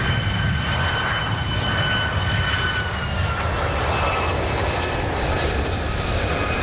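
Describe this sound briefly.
Boeing 757 jet airliner's engines on landing approach.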